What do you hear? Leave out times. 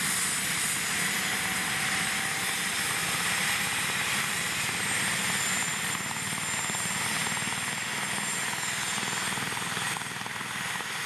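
Airbus H145 (EC145 T2) rescue helicopter running on the ground with its main rotor turning. It makes a steady turbine whine over the rotor and engine noise.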